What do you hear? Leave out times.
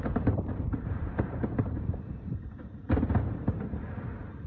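Fireworks display with many aerial shells bursting in quick succession: a near-continuous run of booms and sharp pops over a constant low rumble.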